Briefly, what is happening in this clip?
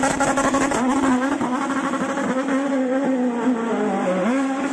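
A World Rally Car's turbocharged engine revving hard through a corner, its pitch falling and climbing with the throttle and gear changes.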